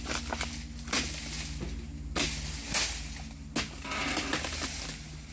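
Oil palm harvesting chisel (dodos) on a long pole hacking into the woody frond bases of an oil palm: about five sharp chopping strikes spread over several seconds, with lighter knocks and rustles between.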